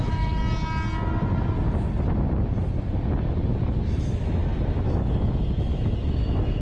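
Indian Railways train horn sounding in a steady held tone that stops about a second in, then the steady noise of the moving train running along the track.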